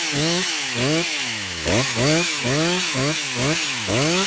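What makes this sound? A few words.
chainsaw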